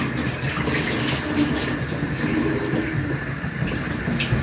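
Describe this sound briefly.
Kitchen tap running steadily while hands are washed under it, with small splashes.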